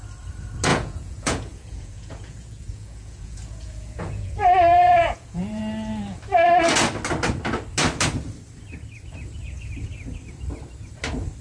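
Goats bleating: three wavering bleats close together about four and a half seconds in, the second lower, the last the loudest. A few sharp knocks come before and after.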